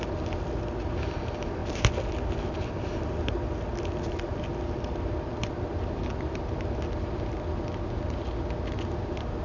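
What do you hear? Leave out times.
A steady mechanical hum, as from a household appliance or fan.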